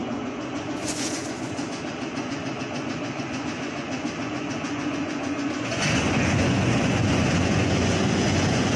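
BM Volvo combine harvester running, a steady engine and mechanical clatter that grows louder about five and a half seconds in.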